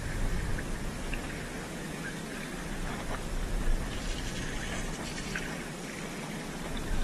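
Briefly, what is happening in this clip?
Low rumble on the microphone that swells and fades, over a faint hiss, with a few light clicks and rustles as a centerpin rod and reel are handled.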